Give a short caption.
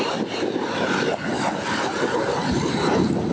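Bangladesh Railway passenger train running, heard from on board: a steady rattle and rumble of the carriage on the rails.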